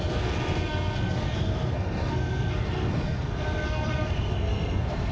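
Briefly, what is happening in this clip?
Street traffic: vehicle engines with a steady low rumble and some faint held whining tones.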